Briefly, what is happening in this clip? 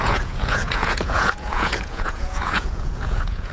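Hockey skate blades scraping and cutting the ice in a run of quick, hard strides during a speed sprint, over a heavy low rumble.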